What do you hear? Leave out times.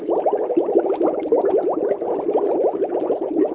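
Steady bubbling water, a dense, even stream of small bubbles.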